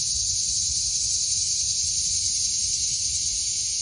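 A steady, high-pitched chorus of insects blending into one continuous hiss with no breaks, over a faint low rumble.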